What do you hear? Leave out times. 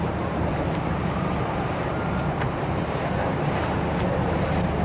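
Boat motors running steadily with water noise and wind buffeting the microphone.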